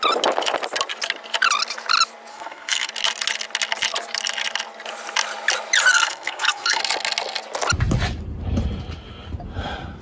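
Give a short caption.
Irregular clicking and scraping of a ratchet wrench tightening bolts inside a car door.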